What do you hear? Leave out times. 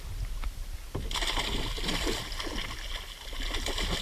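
Hooked blackfin tuna thrashing and splashing at the surface beside a kayak, in two spells.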